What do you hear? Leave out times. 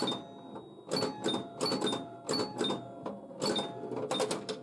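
1978 Bally Black Jack pinball machine in play: rapid clicks and knocks from the ball, bumpers and targets, with bell-like scoring tones ringing over them.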